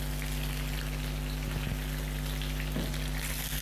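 Chicken pieces frying in hot desi ghee in an aluminium karahi: a steady sizzle with a few faint ticks, louder near the end.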